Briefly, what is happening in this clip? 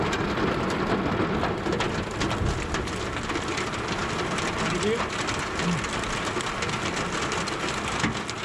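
Hail and rain falling on a car's roof and windows, heard from inside the cabin: a dense, steady patter of countless small hits with no let-up.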